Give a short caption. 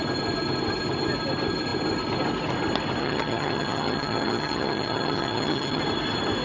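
Diesel locomotive running slowly through a level crossing: a steady engine and rolling noise, with several steady high tones above it.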